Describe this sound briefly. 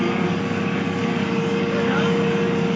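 Tata Hitachi crawler excavator's diesel engine running steadily under load while it digs.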